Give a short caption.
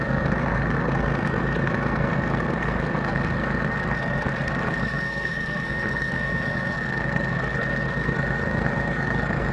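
Small engine running steadily on a homemade water-well drilling rig while it drills, an even low rhythm with a steady high whine over it.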